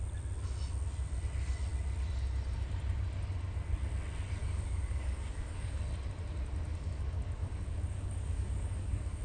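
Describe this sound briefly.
Norfolk Southern diesel-electric locomotives pulling a double-stack container train over a steel bridge: a deep, steady engine rumble that swells as the two units pass, with faint rail noise.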